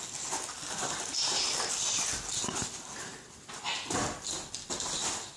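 A small dog moving about at close range, with scattered light clicks and rustles and a short cluster of knocks about three and a half seconds in.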